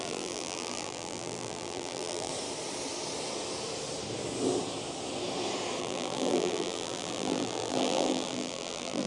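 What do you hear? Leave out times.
High-pressure washer jet spraying a mini excavator's bucket, arm and cab windows: a steady hiss of spray with water splashing off metal and glass.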